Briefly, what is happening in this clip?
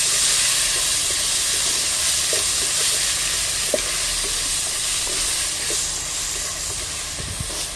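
Chopped tomatoes and golden-browned onions sizzling steadily in oil and ghee in a pot, with a wooden spatula stirring and scraping through them.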